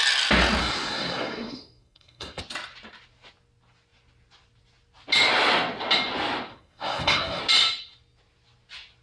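Angle grinder winding down after being switched off, its whine falling in pitch, with a single thud about half a second in. A few seconds later, steel tubes clank against each other and the steel tabletop in a run of sharp knocks as they are gathered up.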